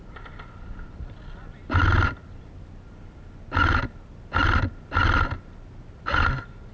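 AK-pattern airsoft rifle firing five short bursts, the first about one and a half seconds in and the rest in quick succession over the next few seconds.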